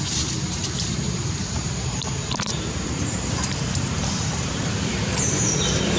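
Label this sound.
vehicle engine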